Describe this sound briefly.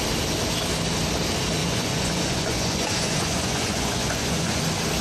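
Bottle labelling machine and its conveyor running: a steady mechanical hiss with a low hum that comes and goes, and a few faint clicks.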